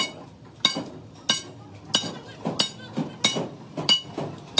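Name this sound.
hammer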